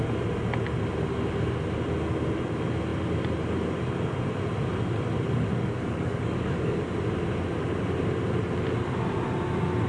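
Steady road and engine noise inside a moving car's cabin: an even low rumble of tyres on the road with the engine's hum beneath it.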